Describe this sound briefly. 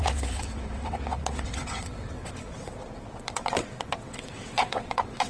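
Plastic oil filter housing cap and paper filter element being handled in gloved hands: clusters of small sharp clicks and scrapes as the element is pushed onto and pulled off the cap.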